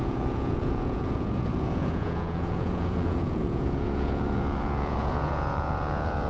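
200 cc single-cylinder motorcycle engine running steadily at highway speed, its note climbing gently in the second half.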